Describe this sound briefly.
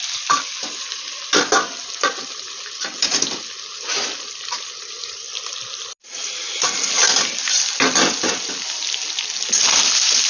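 Chicken masala frying and sizzling in an aluminium kadai, stirred with a metal spatula that scrapes and clinks against the pan over and over.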